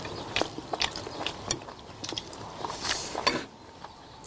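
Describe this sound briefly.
Close-miked eating: several people chewing braised chicken drumsticks.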